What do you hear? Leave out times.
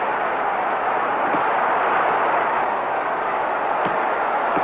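Steady wash of arena crowd noise on an old fight film's soundtrack, with a few faint clicks.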